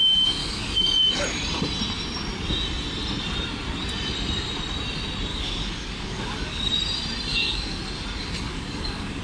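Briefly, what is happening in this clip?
ICF passenger coaches passing close, wheels rumbling steadily on the rails.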